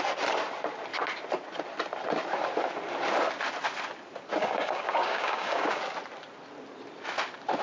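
Cardboard shipping box being cut open with a knife and unpacked: irregular sharp clicks and bursts of scraping and rustling from the cardboard and the plastic bubble wrap around the parts, with a brief pause a little past the middle.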